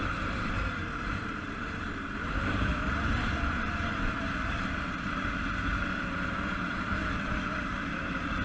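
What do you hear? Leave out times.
Single-cylinder Briggs & Stratton engine of an SAE Baja off-road buggy, heard from the driver's seat, running hard over a dirt course, its pitch rising and falling with the throttle.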